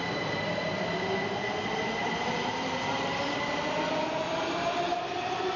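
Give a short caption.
Washington Metro 5000-series train pulling out of an underground station. Its traction motors whine in several tones that rise steadily in pitch as it accelerates, over the rumble of wheels on rail. The sound grows louder until the cars have passed.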